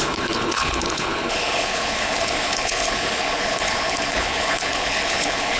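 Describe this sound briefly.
Clear adhesive tape being handled and wrapped around a 9-volt battery to hold a laser module on.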